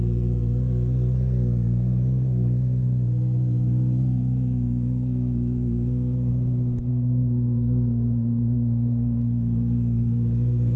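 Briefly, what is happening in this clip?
Honda CBR650R's inline-four engine idling steadily.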